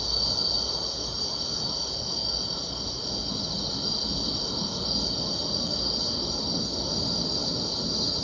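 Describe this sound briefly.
A steady chorus of summer-night grass insects, a continuous high-pitched trilling with no breaks.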